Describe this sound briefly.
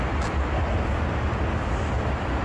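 Strong wind buffeting the microphone as a gusty low rumble, over the steady roar of city traffic.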